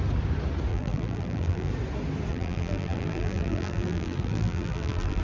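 Steady low rumble of a motor vehicle.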